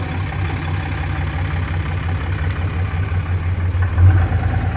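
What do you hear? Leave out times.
A vehicle engine idling with a steady low rumble.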